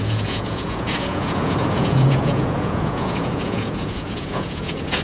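A small hand tool scraping and rubbing in damp bonsai soil, with scattered light scratches and ticks.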